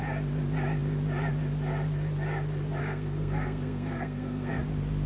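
Rhythmic panting, about two short breaths a second, over a steady low hum.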